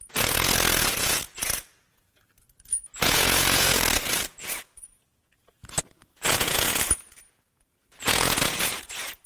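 Power tool run in four short bursts of about a second each, spinning spark plugs out of the cylinder head.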